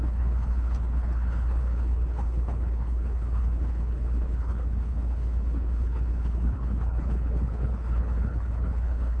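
A narrow-gauge railway carriage running along the track: a steady, heavy rumble with occasional faint clicks from the wheels on the rails.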